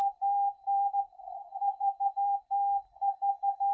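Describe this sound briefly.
Morse code (CW) received on a Xiegu G106 HF transceiver tuned to 14.050 MHz in the 20-metre CW band: a single steady tone keyed in dots and dashes, with faint band noise in the gaps between them.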